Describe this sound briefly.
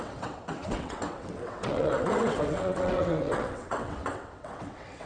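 Table tennis balls clicking off bats and table tops in quick rallies, many sharp hits, with voices talking in the background.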